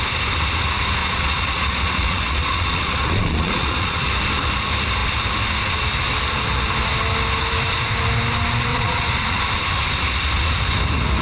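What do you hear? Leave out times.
Suzuki sport motorcycle ridden at high speed on a motorway, about 156 km/h: a steady rush of wind noise with the engine running underneath, its note rising gently several times as the bike pulls.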